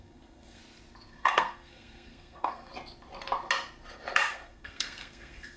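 Three small 20 mm wooden posts clacking and knocking together as they are picked up and handled: one sharp knock about one and a half seconds in, then a run of lighter knocks.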